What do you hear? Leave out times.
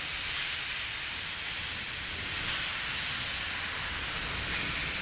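Victorian Railways R class 4-6-4 steam locomotive R711 moving slowly with a loud, steady hiss of escaping steam.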